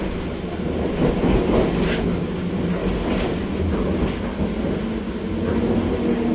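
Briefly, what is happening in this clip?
Pesa 122NaL Swing tram heard from inside the passenger saloon while running: a steady hum from the traction drive over wheel-on-rail rumble.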